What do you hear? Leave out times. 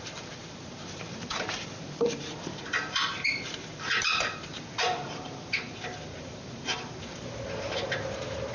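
Scattered light metallic clicks and clinks as an upstream oxygen sensor is unscrewed by hand from the exhaust manifold, its threads and wire turning. The clicks are irregular, a few of them ringing briefly.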